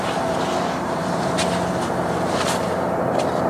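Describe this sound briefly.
Steady low hum of distant road traffic.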